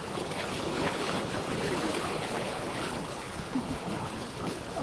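Steady rush and slosh of water in a polar bear pool, with faint voices of onlookers in the background.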